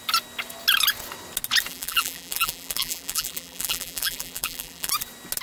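ARP main bearing cap fasteners squeaking in short bursts as they are tightened with a ratcheting torque wrench, with quick ratchet clicks in between.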